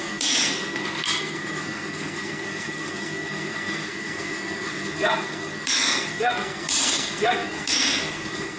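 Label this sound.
forging hammer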